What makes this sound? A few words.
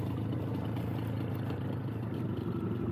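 outboard motor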